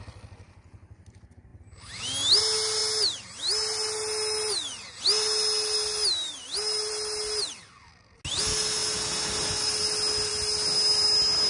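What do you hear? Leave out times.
FMS 70 mm 12-blade electric ducted fan with a 1900KV motor on 6S, whining in about ten short throttle bursts.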